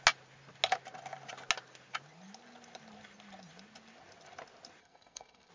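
Small screwdriver backing screws out of plastic football visor clips: quick, irregular clicks and light knocks of metal bit and plastic parts.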